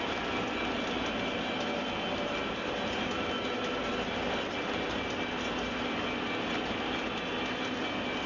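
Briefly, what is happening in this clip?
O scale model train's double-stack container well cars rolling past on metal track: a steady rolling rumble with many faint ticks and a thin steady high whine.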